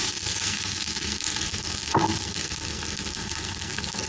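Shredded boiled chicken tipped into a hot metal pan and sizzling steadily. A few light clicks and one sharper knock come about two seconds in.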